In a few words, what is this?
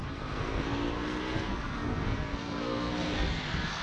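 motorcycle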